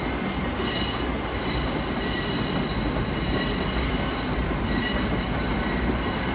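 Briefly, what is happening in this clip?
Great Western Railway Intercity Express Train moving slowly around the curved platform track, its wheels squealing on the rails in high, on-and-off tones over a steady rumble. Scattered clicks come from the wheels.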